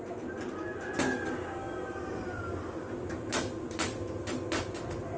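Stick (electric arc) welder tacking steel sheet on a truck cab floor: several short, sharp bursts as the arc is struck and broken, the loudest two about three and a half seconds in.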